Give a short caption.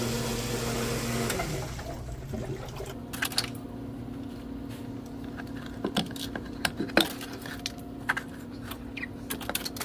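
Hoshizaki ice machine running.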